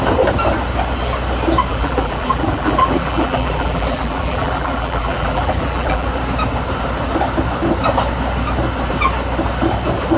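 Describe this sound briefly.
A train running along the rails, heard from on board: a steady low rumble with the wheels clacking over rail joints.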